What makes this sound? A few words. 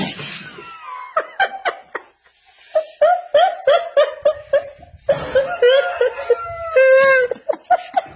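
laughter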